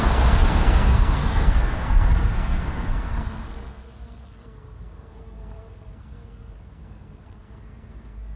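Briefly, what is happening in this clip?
Road traffic: cars passing close by with engine and tyre noise.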